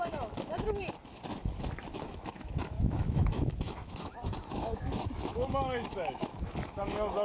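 Indistinct shouted voices over a run of irregular sharp clicks and knocks, with a brief low rumble about three seconds in.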